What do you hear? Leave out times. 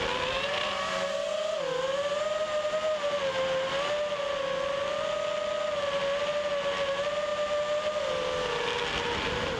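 FPV racing quadcopter's electric motors and propellers whining, recorded from the onboard camera. The pitch wavers up and down with the throttle and dips briefly several times, over a steady hiss.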